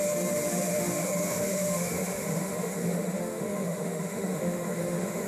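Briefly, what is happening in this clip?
Steady road and engine noise from a car driving along a paved mountain road.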